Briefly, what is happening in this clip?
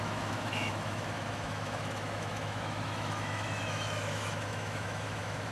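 Diesel engines of road-paving machinery running steadily at a low hum.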